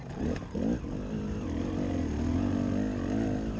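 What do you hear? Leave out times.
KTM enduro dirt bike's engine revving up and down again and again as the throttle is worked, pulling the bike up a steep, leaf-covered forest trail.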